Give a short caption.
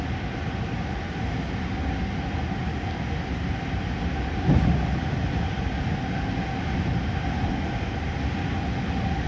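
Steady running noise heard from inside a JR West electric commuter train's passenger car: rumble of wheels and running gear with a constant mid-pitched whine.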